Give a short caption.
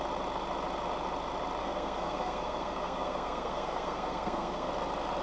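Seat Leon's 2.0 TDI four-cylinder diesel engine idling steadily, heard up close from the open engine bay, with the air conditioning running to take in refrigerant.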